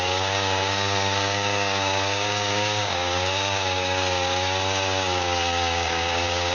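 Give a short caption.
Stihl two-stroke chainsaw running at high revs while cutting into a standing tree trunk near its base; the engine pitch wavers and sags as the chain bites under load.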